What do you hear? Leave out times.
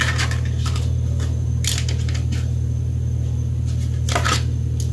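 A tarot deck being shuffled by hand.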